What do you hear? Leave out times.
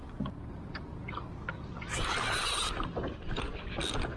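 Spinning reel being cranked in.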